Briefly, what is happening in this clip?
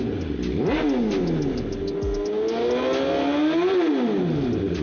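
2020 BMW S 1000 RR M's inline-four engine revved in neutral.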